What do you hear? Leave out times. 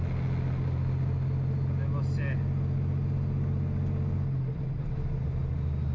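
Heavily loaded semi-truck's diesel engine running under load, heard inside the cab as a steady low drone.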